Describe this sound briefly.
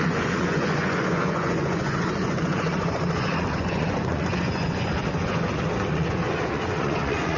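Small two-blade helicopter lifting off and climbing away.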